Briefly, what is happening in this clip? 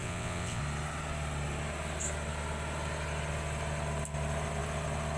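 Komatsu D31EX crawler bulldozer's diesel engine running steadily as it works the soil.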